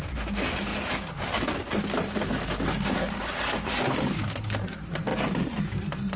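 Cardboard packaging being handled and a plastic-wrapped foam tray lifted out of the box: irregular rustling, crinkling and scraping, with a sharper clack about three and a half seconds in.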